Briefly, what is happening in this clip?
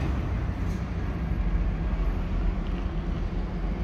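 Steady low rumble of a heavy diesel truck engine idling.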